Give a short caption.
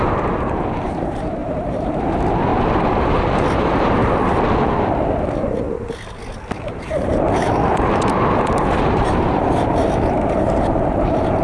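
Wind buffeting and rushing over the microphone of a small camera riding on an RC plane in flight, mixed with the whir of its brushless electric motor and propeller.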